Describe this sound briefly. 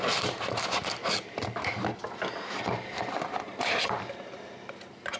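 Plastic shrink-wrap being picked, torn and crinkled off a sealed cardboard trading-card box, with hands scratching and tapping on the box.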